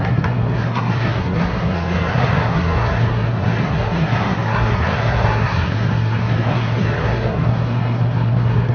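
Diesel engine of a truck-mounted crane running steadily, with a rushing noise swelling over the middle few seconds and then easing.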